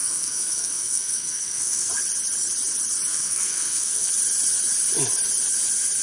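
Steady high-pitched drone of a rainforest insect chorus, with a brief falling squeak about four and a half seconds in.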